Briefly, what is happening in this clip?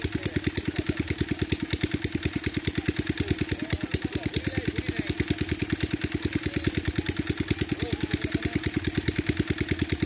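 Small engine of a water pump running steadily, with rapid even firing pulses and no change in speed.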